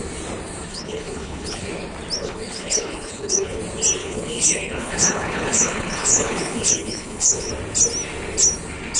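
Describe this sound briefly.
Red-whiskered bulbul nestlings begging with gaping mouths.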